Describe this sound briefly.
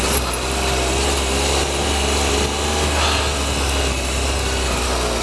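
Triumph Explorer XCa's three-cylinder engine running at low speed on a rutted dirt track.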